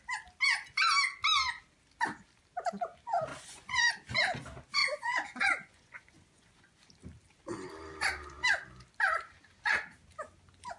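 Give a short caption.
Three-week-old German Shepherd puppies squealing and whining in many short, high calls, with some growling, as they jostle over a shared plate of porridge.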